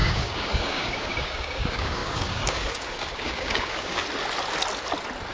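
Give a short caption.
Wind on the microphone and water lapping at the river's edge.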